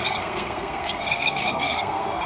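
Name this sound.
plover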